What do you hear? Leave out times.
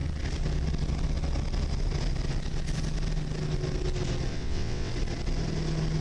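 New Flyer D40LF city bus's diesel engine and road noise heard from inside the cabin while riding: a loud, steady low drone with a hum whose pitch drifts slowly.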